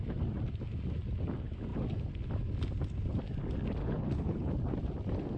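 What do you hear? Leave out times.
Wind buffeting the microphone of a camera on a moving mountain bike, mixed with tyre rumble and frequent rattles and knocks from the bike over a bumpy dirt trail.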